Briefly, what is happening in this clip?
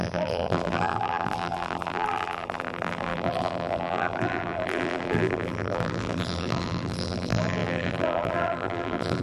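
Basketball game play on a hardwood gym court: a ball dribbling and bouncing, with indistinct shouts and calls from players, echoing in a large hall.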